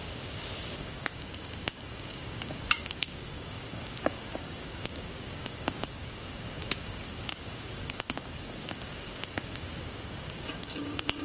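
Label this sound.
pouring water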